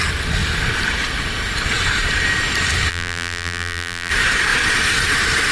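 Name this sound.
river rapids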